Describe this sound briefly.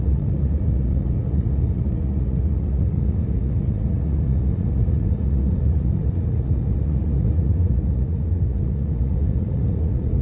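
Steady rumble of a jet airliner's engines and airflow heard inside the passenger cabin, even and unchanging.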